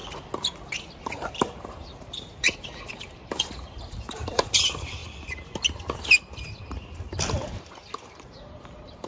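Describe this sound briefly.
Tennis ball being struck by rackets and bouncing on the court: a string of sharp, irregular knocks.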